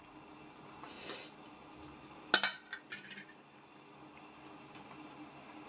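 Pot of dal bubbling on a gas burner, with a low steady hum under it. A short hiss comes about half a second in, then a sharp metallic clink near the middle, the loudest sound, followed by two lighter clinks.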